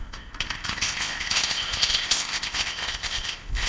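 Wooden beaded massage roller rolled over a shirted back, its wooden beads clicking and rattling in a fast, dense run.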